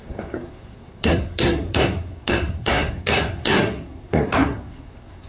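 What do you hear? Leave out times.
Hammer blows on wood, likely driving dowelled pine joints together.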